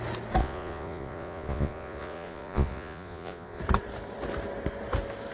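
A wooden log being handled and set onto a cinder-block wall: about half a dozen light knocks and scrapes spread over a few seconds.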